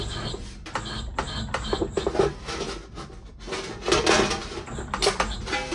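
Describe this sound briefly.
Thin 0.6 mm stainless steel sheet being run through a sheet-metal rolling machine: irregular clicking and scraping rattles from the rollers and the flexing sheet.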